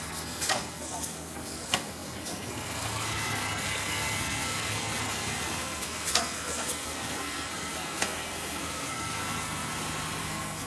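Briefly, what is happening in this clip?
Several Richpeace programmable pattern sewing machines running at once.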